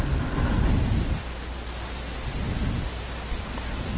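Steady background hiss with a low hum, a microphone's noise floor, with faint low rustling in the first second or so that then dies away.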